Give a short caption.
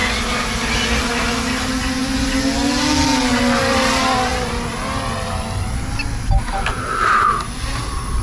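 Small quadcopter drone (DJI Mini 3 Pro) hovering close by.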